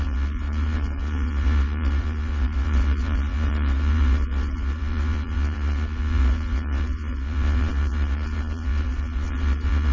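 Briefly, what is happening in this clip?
Loud, steady electrical mains hum: a buzz of many fixed tones over a low rumble, with no change through the stretch.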